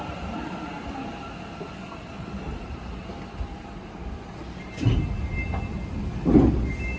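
Sapporo subway 8000 series rubber-tyred train pulling out of a station and running into the tunnel. The running rumble gets suddenly louder about five seconds in and surges again shortly after, with a thin high whine over it.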